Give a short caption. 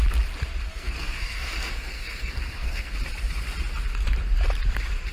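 Wind buffeting the microphone over the hiss and slosh of choppy sea water rushing past a surfski's bow, with a few sharper splashes from the paddle and waves.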